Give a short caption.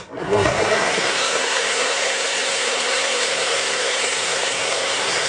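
Bosch GCD 12 JL carbide-blade metal cut-off saw starting up and cutting through a wide aluminium flat bar, a loud steady rasping whine. A couple of clicks come first.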